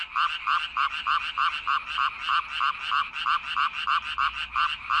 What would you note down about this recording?
frogs in a drain rockin' Chuncheon at the midnight hour